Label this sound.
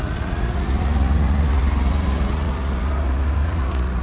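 engine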